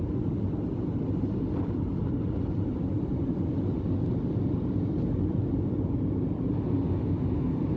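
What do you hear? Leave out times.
Steady road and engine noise of a car driving at highway speed, heard from inside the cabin, a low rumble of tyres and wind.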